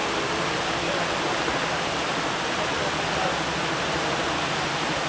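Buckingham Fountain's water jets spraying and falling back into the basin: a steady rushing splash.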